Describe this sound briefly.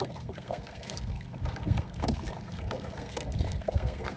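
Choppy lake water slapping and splashing against a plastic kayak hull, with wind gusting on the microphone. A steady low hum runs underneath.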